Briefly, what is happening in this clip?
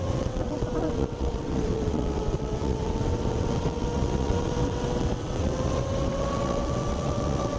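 Motorcycle engine running at freeway speed, with wind rushing over the microphone.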